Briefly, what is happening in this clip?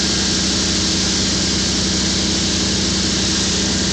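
A motor or engine running steadily: a constant drone with a faint, steady high whine above it.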